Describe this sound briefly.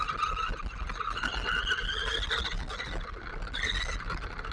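The electric motor and drivetrain of a WLtoys 4x4 RC buggy whine as it drives, the pitch rising and falling again and again with the throttle. Underneath runs a steady rumble of the tyres on a wet sand-and-gravel road.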